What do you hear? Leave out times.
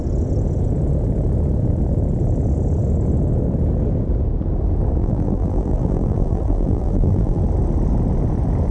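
Alpha 800 unmanned helicopter descending in autorotation: a loud, steady, low rumble of rotor and airflow noise.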